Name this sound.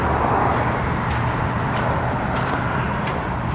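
vehicle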